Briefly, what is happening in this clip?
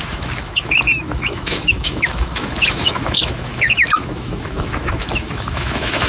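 Young chickens dust-bathing in loose soil: a steady rustling of feathers and scratched dirt.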